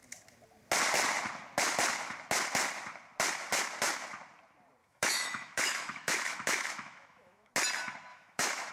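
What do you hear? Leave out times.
Handgun fired in rapid strings of shots, many in quick pairs.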